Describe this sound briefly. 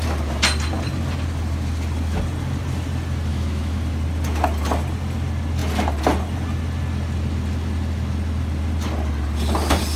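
Heil automated side-loader garbage truck working slowly: its engine running steadily, with repeated knocks and clanks from the lifting arm and carts, and several sharp air-brake hisses.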